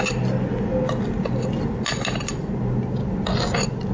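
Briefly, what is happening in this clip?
Wooden spatula stirring thin broth in a rice cooker's non-stick inner pot: short strokes of sloshing liquid with scrapes and knocks against the pot.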